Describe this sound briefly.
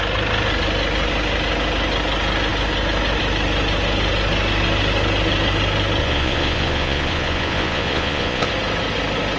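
Toyota 16-valve four-cylinder car engine idling steadily with its hood open.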